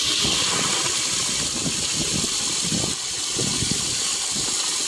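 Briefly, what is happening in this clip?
Water spraying from a garden hose nozzle into a plastic tub, a steady hissing splash.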